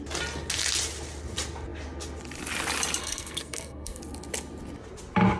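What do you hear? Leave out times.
Kitchen handling sounds: chicken and vegetable scraps tumbling into a stainless steel stockpot, with scattered clicks and light clatters over a low steady hum.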